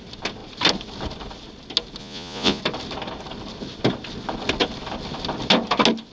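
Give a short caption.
Storm wind and rain on a vehicle.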